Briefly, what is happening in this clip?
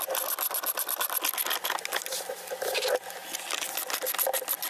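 Hand screwdriver driving the screws that hold a pickup truck's plastic door trim panel, with a fast, even run of small clicks from the tool and the screws.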